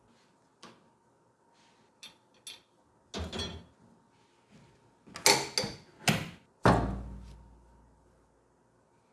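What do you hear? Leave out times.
Steel side door of a sandblasting cabinet being shut and latched: a series of sharp metal thunks and clicks.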